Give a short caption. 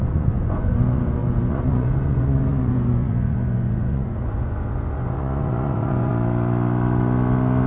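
Yamaha XSR 125's single-cylinder four-stroke engine through its stock exhaust, heard from the rider's seat under way, with wind rumble.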